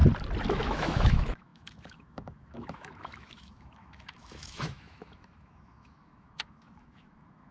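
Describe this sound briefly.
Kayak paddle strokes splashing through the water, loud and rough with low rumbling swells.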